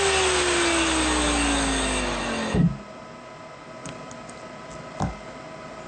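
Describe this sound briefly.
Nidec Servo G1238V50BGYP-76 120 mm brushless fan winding down after its power is cut, its whine and air rush falling steadily in pitch and fading.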